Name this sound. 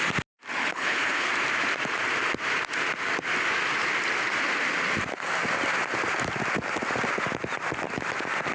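rain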